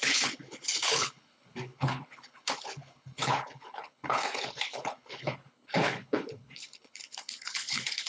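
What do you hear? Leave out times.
Irregular rustling and crinkling of the cardboard box and foil-wrapped packs of 2016-17 Upper Deck Ice hockey cards as the box is opened and its packs handled.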